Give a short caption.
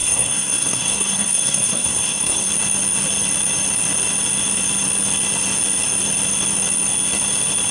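Milling machine face mill with solid CBN inserts finish-cutting a steel guide rail: a steady, high-pitched whine of several tones over a low hum.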